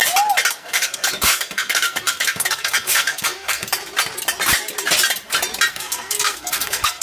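Several people banging metal pots, frying pans and pot lids with ladles and spoons: a rapid, continuous metallic clattering and clanging made as a wake-up noise.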